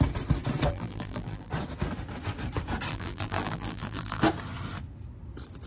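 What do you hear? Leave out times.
A hand-held blade scraping and cutting along the edge of a garage door panel square, in rough, irregular strokes. It comes in several runs with short breaks between them.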